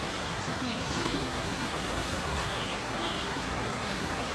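Outdoor ambience: a steady background hiss with a few short, faint bird chirps scattered through it.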